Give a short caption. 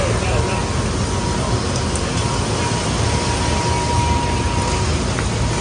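Busy city street ambience: a steady low rumble of traffic, with the voices of passing pedestrians.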